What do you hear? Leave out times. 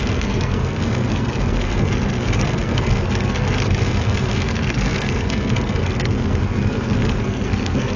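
Steady noise of a car driving in rain, heard from inside the cabin: tyres running through water on a wet road and rain striking the car, over a low road and engine drone.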